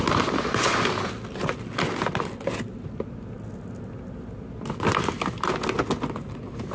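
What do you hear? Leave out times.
Hands working a metal CO2 airsoft revolver.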